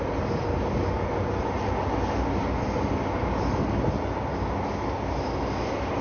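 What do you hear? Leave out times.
Interior sound of an MTR Kwun Tong Line M-Train, a Metro-Cammell electric multiple unit, running through a tunnel. A steady, loud rumble of wheels on rail fills the carriage.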